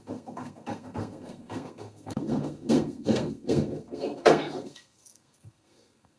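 Irregular clicks, knocks and rattles of a tumble dryer's plastic and metal cabinet panels being handled and fitted with a screwdriver, with a few louder knocks about two and a half to four and a half seconds in. After that it falls nearly quiet, with one small click near the end.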